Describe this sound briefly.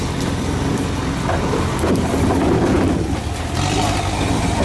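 Off-road 4x4's engine running steadily at crawling speed, heard from inside the cab.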